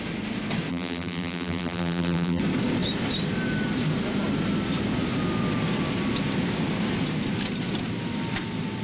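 Steady rushing whirr of a computer room's magnetic tape drive and machinery, with a faint whine that slowly falls in pitch.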